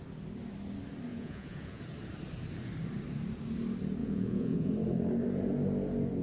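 Road traffic on a wet street: a vehicle engine accelerating past, its low rumble growing louder to a peak about five to six seconds in, then easing off.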